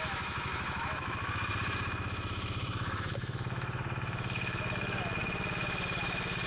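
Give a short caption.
Small outboard motor on a wooden passenger boat running steadily under way, with a fast, even chugging beat.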